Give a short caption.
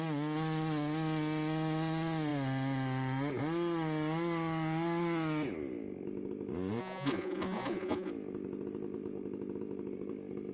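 Stihl 500i fuel-injected two-stroke chainsaw, on a 34-inch bar with full-comp chain and a 7-pin sprocket, cutting into a large tree trunk.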